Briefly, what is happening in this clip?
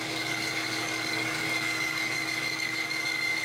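Bandsaw resawing the front off a wooden drawer.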